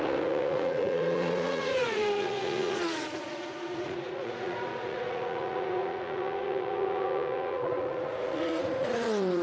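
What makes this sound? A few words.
race car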